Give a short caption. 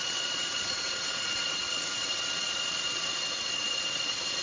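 Pneumatic wrench running steadily, a loud air hiss with a high whine, spinning out the last bolt holding the 4L80E transmission.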